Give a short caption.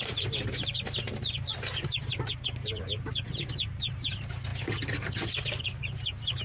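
Chicks peeping in quick runs of high chirps, with chicken clucking.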